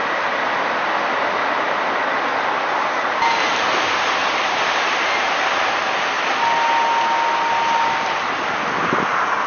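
Outdoor ambience in two parts. First, steady traffic noise from a wet street with a car passing. Then, after an abrupt cut about three seconds in, steady wind and water noise at a debris-strewn harbour shore.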